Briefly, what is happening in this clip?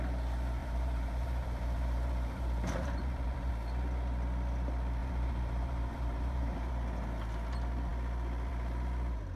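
Bobcat B300 backhoe loader's diesel engine running steadily while the loader hydraulics are worked.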